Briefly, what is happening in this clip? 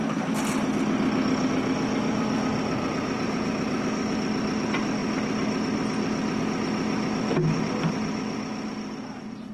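Backhoe loader's diesel engine running steadily under load, with irregular scraping, crunching and clattering as its bucket digs into soil and dumps broken asphalt and stones.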